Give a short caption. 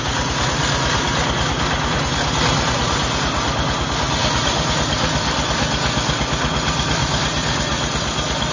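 A homemade bandsaw mill and its stationary engine run steadily while the blade rips a hard johar log.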